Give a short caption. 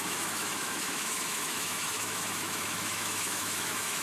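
Kubota DC-70 Plus combine harvester's diesel engine running steadily under load while the machine cuts and threshes lodged rice.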